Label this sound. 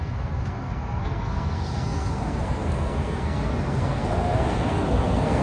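outdoor ambience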